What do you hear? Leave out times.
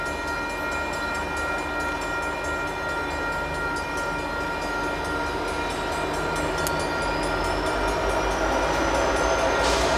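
Union Pacific diesel freight train approaching, its low rumble building steadily.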